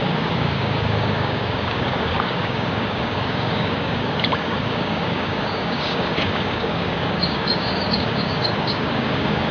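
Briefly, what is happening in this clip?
Steady rush of flowing stream water.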